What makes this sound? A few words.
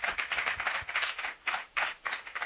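applause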